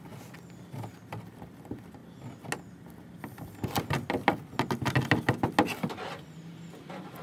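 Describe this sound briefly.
Hot tip of a hand-held plastic welder scraping and crackling against the sled's plastic as melted HDPE filler stick is worked into the repair.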